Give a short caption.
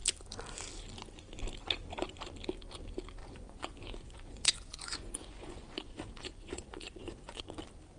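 Crunching and chewing of a crumb-coated fried cheese pizza stick close to a microphone, with many sharp crackles scattered throughout.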